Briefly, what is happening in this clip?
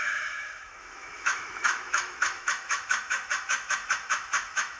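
Recorded diesel engine sound from a model locomotive's sound decoder, played through its small built-in loudspeaker.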